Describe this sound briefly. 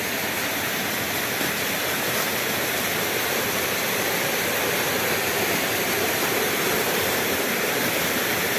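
Rushing water of a forest stream, a steady hiss that grows gradually louder.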